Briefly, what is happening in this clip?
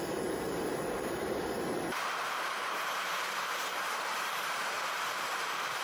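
Handheld gas torch burning with a steady rushing noise while it heats a small steel vise's jaw to red heat.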